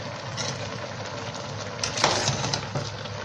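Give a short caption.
Cooking in a metal pot over a steady background hum.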